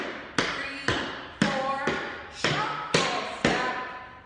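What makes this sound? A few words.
tap shoes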